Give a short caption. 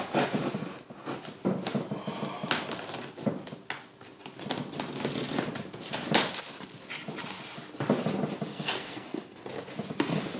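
Small scissors slitting the packing tape on a cardboard box.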